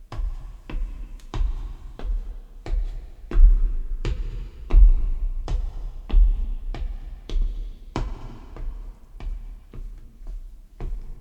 Sound effects > Human sounds and actions
cave steps
steps, walk